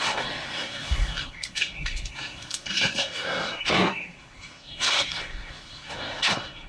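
Sharp metallic clinks and clatter from a steel strut mounting plate and hand tools being picked up and knocked together. There are several strikes with a short ring, the loudest about three and a half seconds in and again near the end.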